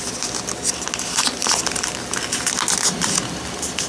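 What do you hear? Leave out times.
Origami paper being folded and creased by hand: irregular crackling and rustling of stiff paper, with many short, sharp crinkles.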